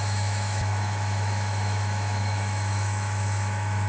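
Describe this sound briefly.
Small benchtop lathe motor running steadily, a low hum with a thin whine and hiss, while the spinning wooden handle is hand-sanded with sandpaper.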